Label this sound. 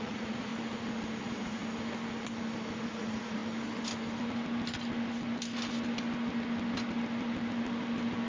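TIG welder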